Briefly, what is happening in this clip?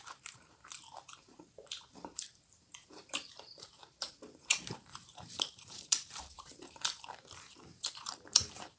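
Close-miked chewing of a mouthful of food: many irregular sharp crunches and wet mouth clicks going on without a break.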